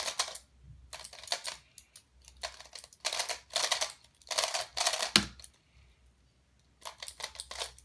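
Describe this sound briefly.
Aoyan Skewb speed puzzle being turned fast by hand.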